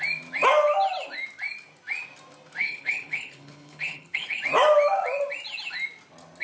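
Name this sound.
dog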